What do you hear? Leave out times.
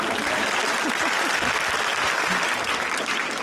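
Audience applauding in response to a stand-up comedian's joke.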